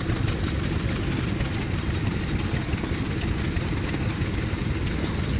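Yoshida Type D 2.5 hp stationary farm engine running steadily, belt-driving a straw rope making machine, with a rapid even beat and light ticking and clatter from the machine's gears.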